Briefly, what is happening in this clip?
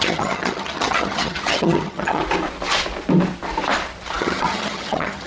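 Footsteps of people walking, a string of irregular short scuffs and clicks with a couple of heavier thuds.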